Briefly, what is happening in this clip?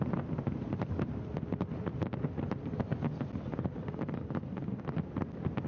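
Wind buffeting the microphone.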